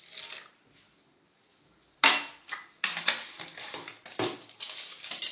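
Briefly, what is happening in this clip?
Drinking glasses and a ceramic mixing bowl knocking and clinking on a tiled counter as a glass of milk is emptied into the bowl and set down. A few light taps come first.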